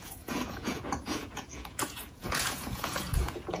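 A crunchy cheese curl being chewed, heard as a run of faint, irregular crunches. There is a soft low thump shortly before the end, and a cough begins right at the end.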